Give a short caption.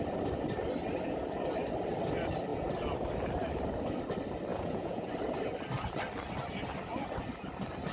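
Class 25 diesel locomotive D7612, a Sulzer six-cylinder diesel, running hard with its train.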